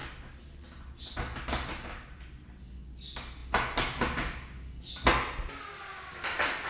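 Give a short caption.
Sharp metal clicks and clacks from a door knob lockset being worked by hand.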